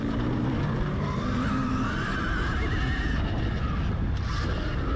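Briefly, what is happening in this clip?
Electric dirt bike's motor whining under racing load, its pitch rising and falling with speed, over heavy wind rumble.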